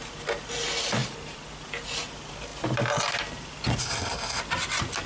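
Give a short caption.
Handling noise: scattered light clicks and taps with short rubbing scrapes, as the motherboard is handled on the bench.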